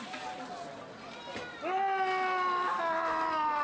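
A man's long, drawn-out vocal cries from the red-demon performer of the rite: a faint call near the start, then about two seconds in a loud held howl that slides slowly down in pitch. A single sharp click sounds just before the loud cry.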